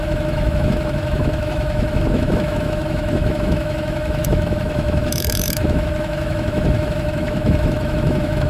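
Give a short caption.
Mariner outboard motor running steadily at trolling speed, a constant hum with a low rumble.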